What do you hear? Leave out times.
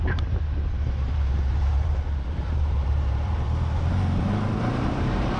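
Air-cooled VW Beetle flat-four engine running steadily while driving, heard inside the cabin.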